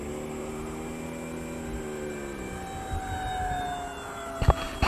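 Twin electric ducted fans of a Free Wing A-10 Warthog RC jet whining in flight, the pitch slowly falling. Near the end two sharp knocks, louder than the jet.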